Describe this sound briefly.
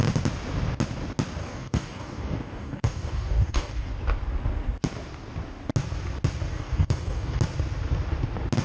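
Fireworks display.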